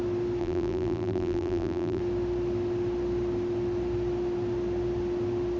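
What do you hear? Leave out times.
A steady pure tone held at one unchanging mid pitch, with a faint low hum beneath it.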